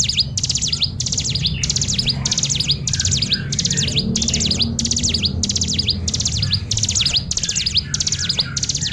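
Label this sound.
prinia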